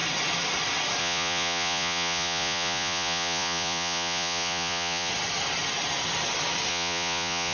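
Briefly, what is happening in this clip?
Homemade band sawmill's blade cutting lengthwise through a coconut palm log: a steady, high hiss from the saw in the wood over the running machine, holding an even level throughout the cut.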